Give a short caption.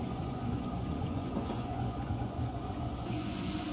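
Steady low rumbling drone of a commercial kitchen's gas wok stove.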